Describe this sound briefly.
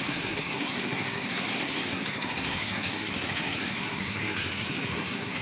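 A small engine idling steadily, with a couple of brief knocks.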